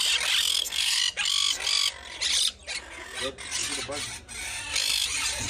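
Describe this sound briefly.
A flock of small parrots (cockatiels, monk parakeets and budgerigars) chattering and screeching all at once, a dense, continuous tangle of many overlapping high-pitched chirps.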